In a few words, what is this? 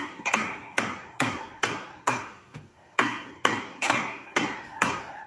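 hammer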